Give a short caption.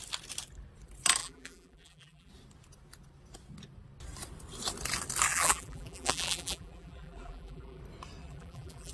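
Small plastic model-kit parts handled and fitted together: an irregular run of sharp plastic clicks and short rasping scrapes.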